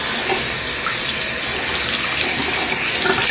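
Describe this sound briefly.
Bathroom sink faucet running in a steady stream, the water pouring over a small puppy held beneath it and splashing into the basin.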